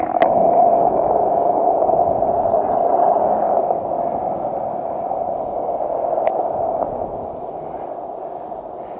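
Skateboard wheels rolling on concrete: a sharp clack near the start as the board gets going, then a steady rolling rumble that slowly fades as the board slows, with a single sharp click about six and a half seconds in.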